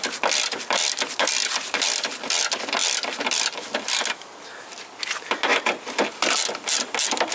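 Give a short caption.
Ratchet wrench with a 12 mm socket clicking rapidly as it is swung back and forth to unscrew a radiator mounting bolt. The clicking comes in two spells.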